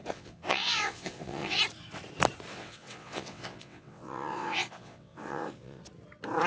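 A cat meowing repeatedly, about five short meows, with a single sharp click about two and a half seconds in.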